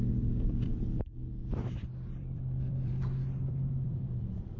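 A steady, low motor hum, engine-like, with wind and handling noise on the microphone. It stops about a second before the end.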